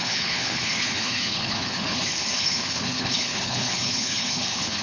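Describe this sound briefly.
Loaded coal train passing close by: diesel locomotive engines running steadily.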